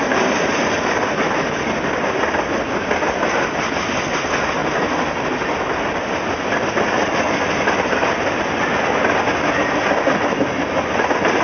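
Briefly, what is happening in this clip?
CN freight train's cars rolling steadily past, steel wheels running on the rails.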